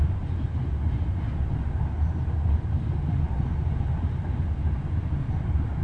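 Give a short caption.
Freight train of covered grain hopper cars rolling past at a distance, a steady low rumble.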